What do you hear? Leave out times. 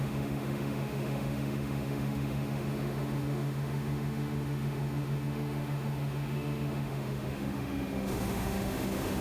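Airboat's automotive engine and propeller running steadily with a loud, even drone.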